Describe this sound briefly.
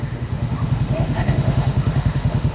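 An engine idling with a steady, fast low pulse, with faint voices.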